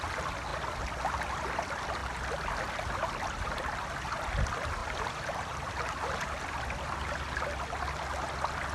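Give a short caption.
Shallow river running over stones: a steady rushing of water.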